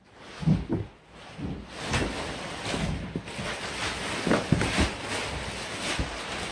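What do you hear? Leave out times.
Plastic packaging wrap crinkling and tearing as it is pulled off a rolled, compressed foam mattress: an irregular run of crackles and rustles with a few short pauses.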